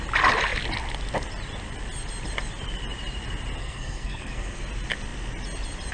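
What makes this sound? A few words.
water splash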